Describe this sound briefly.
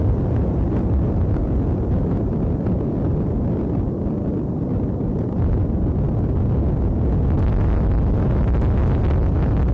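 Strong wind buffeting the outdoor nest camera's microphone.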